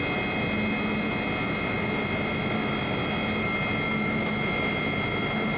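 Y2-100-8 induction motor, rewound with the Slavyanka winding and driven by an inverter at 200 Hz, running steadily at about 2,900 rpm on a loaded test bench near 9 kW output, far above its 1.1 kW 50 Hz rating. It makes a constant running noise with several steady high-pitched whining tones over a low hum.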